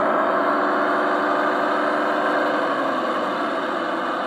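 G-scale garden-railway model of a DB class 260 (V60) diesel locomotive running along the track with its freight wagons, a steady engine-like running sound that slowly grows fainter as it moves away.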